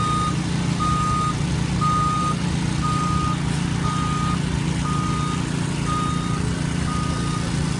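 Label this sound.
mixer truck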